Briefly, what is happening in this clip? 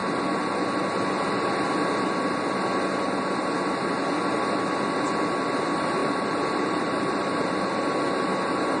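Steady running noise inside a 2001 New Flyer C40LF transit bus under way.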